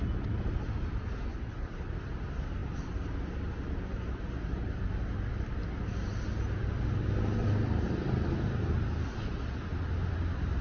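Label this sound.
honking calls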